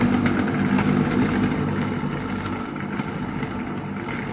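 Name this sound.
car buffer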